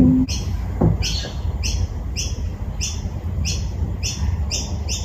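A bird chirping: a run of short, slightly falling high chirps, faint, coming quicker toward the end. A couple of soft knocks in the first second as pliers are picked up and handled.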